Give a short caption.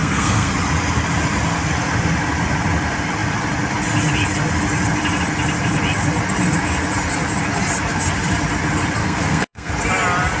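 Steady road and engine noise of a car driving on a highway, heard from inside the cabin.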